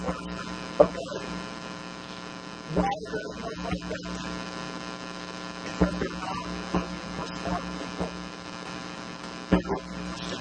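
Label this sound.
mains hum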